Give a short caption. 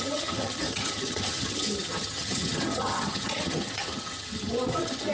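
Wooden spoon stirring and scraping rice along the bottom of a metal pot as it fries on the stove, with a steady sizzle and occasional sharp knocks of the spoon against the pot.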